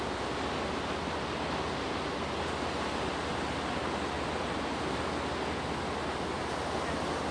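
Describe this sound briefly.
Baltic surf washing in and breaking, a steady even rush.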